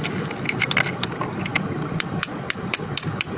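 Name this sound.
metal tool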